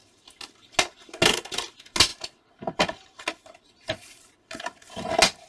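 Fiskars plastic paper trimmer clacking and knocking as it is set down on the craft mat and a paper strip is slid into place under its arm. There are about ten sharp knocks, the loudest about two and five seconds in, with light paper rustling between them.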